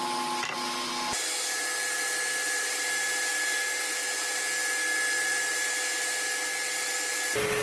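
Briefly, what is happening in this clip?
Festool random orbital sander running on a walnut end-grain cutting board, with its dust extractor drawing through the hose: a steady whining hiss that changes abruptly several times between edited stretches.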